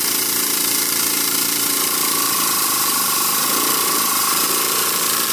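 Homemade steam engine with a new piston ring running fast at full throttle, over a steady hiss of escaping steam. Its beat shifts in pitch partway through, and a steady high whine comes in about two seconds in.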